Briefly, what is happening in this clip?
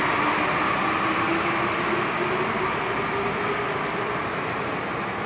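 NS74 rubber-tyred metro train pulling out of the station and accelerating away.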